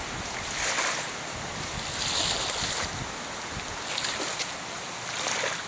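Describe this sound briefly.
Wind buffeting the microphone in uneven gusts, with a rushing, rumbling noise and brief louder swells, over the rustle of palm fronds and dry brush.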